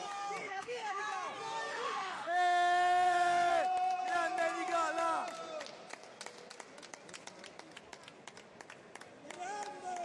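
A spectator close to the microphone shouts excitedly, rising into long, loud held yells about a third of the way in. Then come scattered hand claps from the crowd as the match ends in a submission win.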